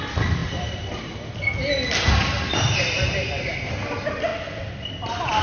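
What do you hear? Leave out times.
Badminton rackets striking shuttlecocks in rallies: sharp smacks at irregular intervals, echoing in a large hall, with players' voices mixed in.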